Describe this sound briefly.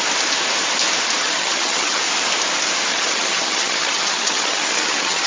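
Steady rain pouring onto tree leaves and wet paving: an even hiss with the sharper ticks of single drops scattered through it.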